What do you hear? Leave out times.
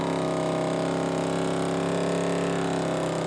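Mud bog truck's engine held at steady high revs, one loud even drone.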